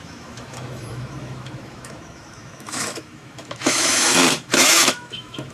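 Cordless drill-driver running in short bursts as it drives screws into the fan motor's rear bearing housing. The two loudest bursts come about four and five seconds in.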